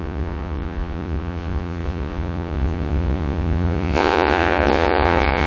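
Tennis serve and return on an indoor court: two sharp racket-on-ball hits about a second apart, near the end, over a steady low hum. A loud rushing noise starts suddenly just before the first hit.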